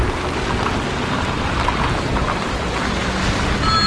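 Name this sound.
crossing bell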